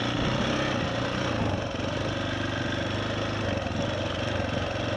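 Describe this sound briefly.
KTM 525 single-cylinder four-stroke dirt bike engine running under way on a rough track, its engine speed rising and falling with the throttle.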